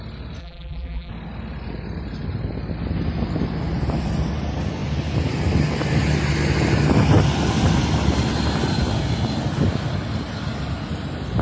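A motor vehicle engine running steadily with a low rumble, mixed with wind noise on the microphone. The whole sound swells to its loudest about two-thirds of the way through, then eases slightly.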